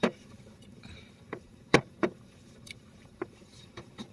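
Scattered small plops and clicks from a simmering pot of dal and rice with dough pieces in it, about nine over four seconds, irregularly spaced, the loudest about two seconds in.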